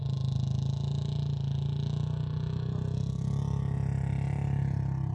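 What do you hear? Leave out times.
Engine running steadily at constant speed.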